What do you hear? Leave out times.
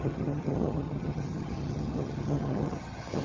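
Jet aircraft engine noise on an airfield.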